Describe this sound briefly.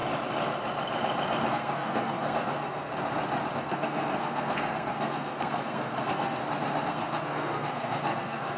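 Heavy diesel engine of a Cat 992 wheel loader running steadily as it tows a chained 50-ton Grove crane.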